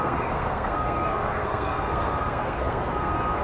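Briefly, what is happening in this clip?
Outdoor ambience: a low steady background rush with a faint high beep that repeats in short pulses throughout.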